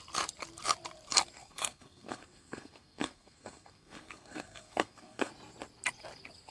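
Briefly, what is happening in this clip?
Close-up chewing of crunchy fresh raw herbs and greens eaten with fish larb.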